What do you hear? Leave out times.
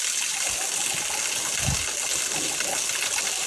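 Waterfall spilling down a mossy rock face into a pool: a steady hiss of falling and splashing water.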